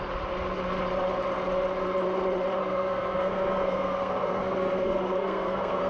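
Zugo electric bike ridden at a steady speed: its motor gives a steady whine over a continuous rush of wind and tyre noise.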